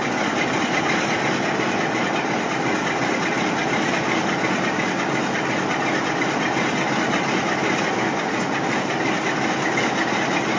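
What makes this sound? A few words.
diesel locomotive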